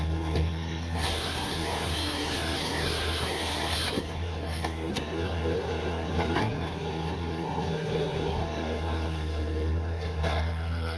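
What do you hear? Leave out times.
Bobcat S300 skid steer's diesel engine running steadily under hydraulic load as it works a GSR-55 grapple saw.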